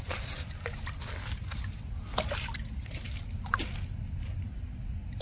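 A small yellow bullhead catfish released into shallow water with a light splash and slosh, among a few short knocks and clicks of handling.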